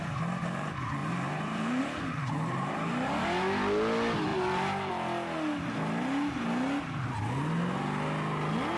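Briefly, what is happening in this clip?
Square-body Chevy C10 race truck's LS-swapped V8 revving up and down over and over while its rear tires squeal continuously, spinning donuts.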